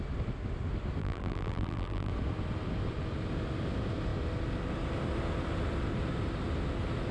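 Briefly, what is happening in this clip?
Motorcycle under way at road speed: heavy wind rush and road rumble on the microphone.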